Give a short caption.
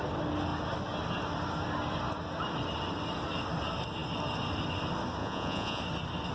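Steady motor drone of fairground ride machinery, a constant low hum, with people's voices faint in the background.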